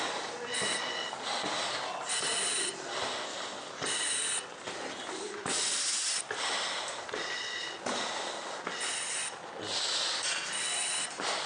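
Hard, rhythmic breathing through a training mask's valves, each breath hissing with a faint whistle, about eight breaths in a row.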